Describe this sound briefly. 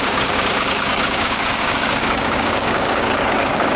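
Mitsubishi 6D16 inline-six turbo diesel idling steadily.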